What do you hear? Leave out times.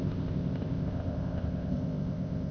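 Yamaha MT-07's 689 cc parallel-twin engine heard from the rider's seat, revving up and dropping back several times as the bike accelerates and eases off.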